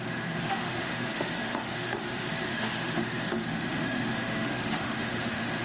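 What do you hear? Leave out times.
Chef's knife chopping roasted red peppers on a cutting board: irregular knocks of the blade against the board, over a steady background hum.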